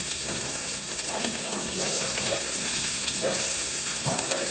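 Slices of beef sizzling steadily on a tabletop Korean barbecue grill.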